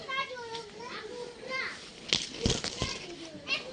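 Children's voices in the background, calling and chattering, with a few sharp knocks a little past the middle.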